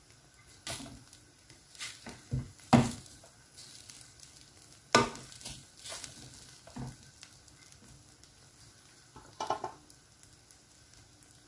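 Scattered light clicks, knocks and scrapes of a spoon stirring and turning freshly boiled rice in a cooking pot, with a short cluster of knocks about nine and a half seconds in.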